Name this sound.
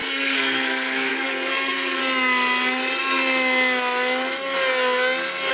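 CNC router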